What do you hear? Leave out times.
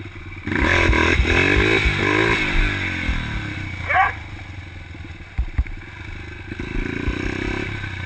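Yamaha TT-R125 dirt bike's single-cylinder four-stroke engine running while riding on a dirt track.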